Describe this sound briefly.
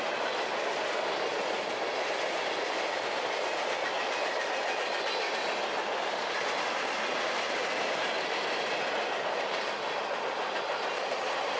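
Freight cars of a mixed manifest train (autoracks, covered hoppers, tank cars and boxcars) passing close by at speed: the steady rolling and rattling of steel wheels on rail, with the clickety-clack of wheels over the rail joints.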